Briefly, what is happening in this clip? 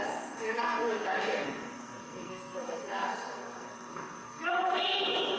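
Indistinct voices talking.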